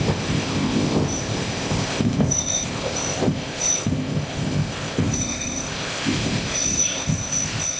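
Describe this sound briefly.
Heritage railway carriage running slowly along the track with a low rumble from the wheels.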